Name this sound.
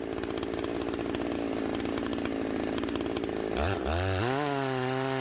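chainsaw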